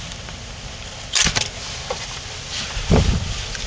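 A single sharp plastic click about a third of the way in as the wiring connector is unplugged from the throttle position sensor, followed by a short low thump near the end.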